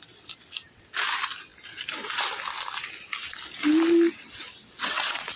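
Footsteps crunching and rustling through dry forest leaf litter over a steady high-pitched insect drone. About three and a half seconds in, a brief low hum-like call, slightly rising, is the loudest sound.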